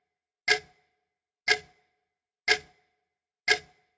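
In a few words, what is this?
clock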